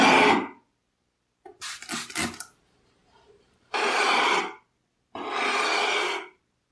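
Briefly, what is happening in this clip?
Steel bayonet blade sharpened on a whetstone: a quick run of short rasping strokes.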